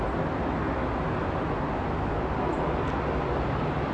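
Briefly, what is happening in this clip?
Boeing 777-300ER airliner's twin GE90-115B turbofans heard from the ground as the jet passes low overhead on approach.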